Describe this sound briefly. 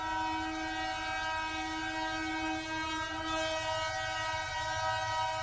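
Diesel locomotive's multi-tone air horn blown continuously as the train approaches, with the low rumble of the locomotive underneath.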